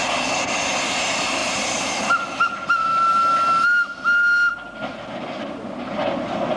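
A steady hiss, then a narrow-gauge locomotive's whistle sounding about two and a half seconds in as a held tone broken into a few short blasts, followed by the train's running noise growing as it comes closer.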